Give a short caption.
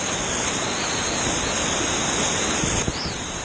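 Whitewater rapids on a steep mountain creek rushing loudly and steadily around a kayak running them, heard up close from the boat. Frequent irregular thumps of water splash against the boat and camera.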